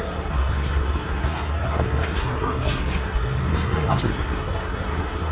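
Low, steady background rumble with faint, muffled voices, and a low hum held through the middle of the stretch; no gunshot sounds here.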